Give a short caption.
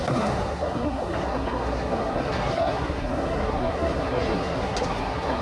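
Low, steady murmur of spectators' chatter in a bowling hall.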